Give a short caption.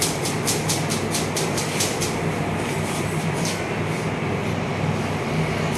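Hairdressing scissors snipping through hair.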